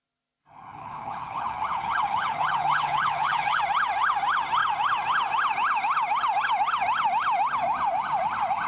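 Red Crescent ambulance siren sounding a fast yelp, its pitch sweeping up and down about four times a second; it starts suddenly under a second in.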